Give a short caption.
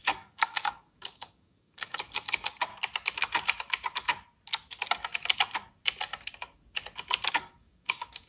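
Fast clicking keystrokes on a typewriter-style keyboard with round keycaps.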